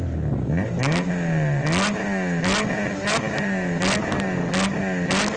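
Supercharged Honda Civic Si engine revved repeatedly at a drag-strip start line before launch, the pitch rising and falling about once a second from about half a second in, with a sharp crackle at the top of each rev.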